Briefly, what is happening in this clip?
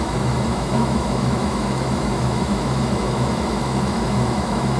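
Steady low hum with an even hiss, unchanging throughout.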